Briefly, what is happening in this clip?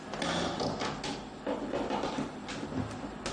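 Irregular clicks and knocks of a fan's power plug and cord being handled and pushed into the outlet of a home-built inverter.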